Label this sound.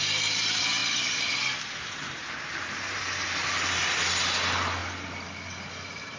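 vehicle engine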